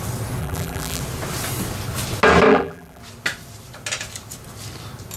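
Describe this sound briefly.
Hex key working the screws of a lathe's headstock gearbox cover: faint metal clicks and scrapes.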